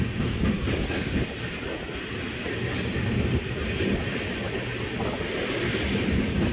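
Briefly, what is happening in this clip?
Freight train of tank cars rolling past: steel wheels clattering over the rail joints in a steady rumble.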